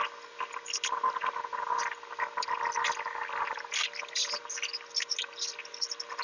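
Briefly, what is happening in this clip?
Hands working white PP-R plastic pipe and elbow fittings: irregular scraping, rubbing, clicks and light knocks of plastic, over a faint steady hum.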